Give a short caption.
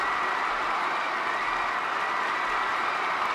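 Crowd applause: a steady wash of many hands clapping that holds at an even level throughout.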